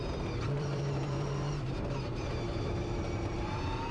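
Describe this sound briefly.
Rally car engine heard from inside the cabin, accelerating hard.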